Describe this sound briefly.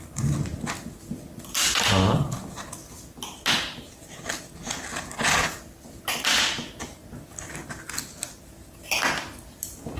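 Scattered soft clicks, taps and rustles of tabletop handling, about a dozen spread irregularly: chopsticks pulling birthday candles out of a paper box of fried chicken, the candles set down on the table, and the chicken being picked up.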